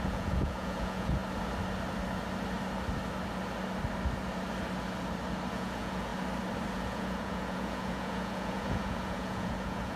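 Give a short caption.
Crawler rock drill rig's engine running steadily as the rig tracks forward onto a lowbed trailer.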